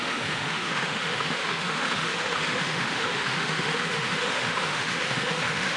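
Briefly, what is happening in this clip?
Small hillside stream running steadily through a narrow channel in the grass.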